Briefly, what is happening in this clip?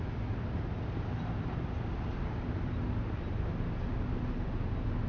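Steady low rumble of city street traffic.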